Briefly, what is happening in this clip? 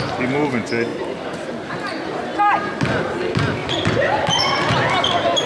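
Basketball being dribbled on a hardwood gym floor, a run of repeated bounces, under the voices of players and spectators echoing in the hall.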